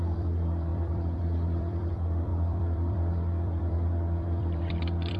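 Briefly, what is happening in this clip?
Boat motor running with a steady low hum.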